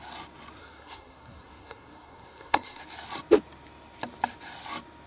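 Chef's knife slicing a grilled dry-aged steak on a wooden cutting board: quiet cutting, then a few sharp knocks of the blade on the board in the second half, the loudest a little past the middle.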